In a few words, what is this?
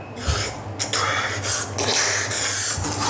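retching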